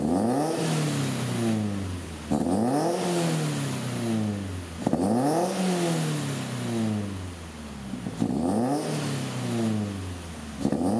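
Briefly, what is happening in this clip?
Subaru BRZ's 2.0-litre flat-four boxer engine, breathing through an aftermarket full exhaust system, blipped repeatedly while parked.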